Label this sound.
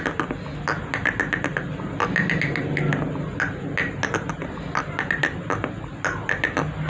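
clicking call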